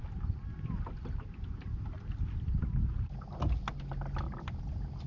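Small fishing boat on a lake: a low rumble of water and wind against the hull with scattered small clicks. A sharp knock comes about three and a half seconds in, and a steady low hum sets in just after it.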